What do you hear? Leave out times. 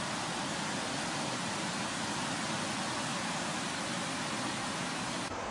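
Steady rushing outdoor noise with no clear rhythm.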